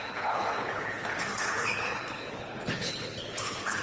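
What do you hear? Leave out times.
Indistinct voices echoing in a large sports hall, with repeated sharp metallic clicks and short rings, typical of fencing foil blades striking during a bout.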